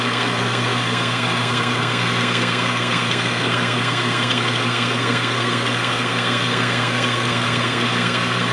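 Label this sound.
lathe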